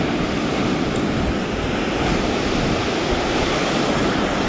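Breaking surf and foaming white water rushing steadily, with strong wind buffeting the microphone.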